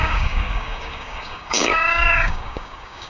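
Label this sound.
cat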